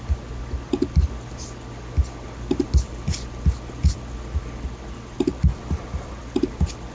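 Computer mouse being clicked and scrolled: irregular short clicks and soft low knocks, some close together in pairs.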